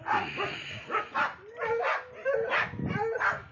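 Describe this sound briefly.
Dogs barking over and over, in short barks following one another in quick succession.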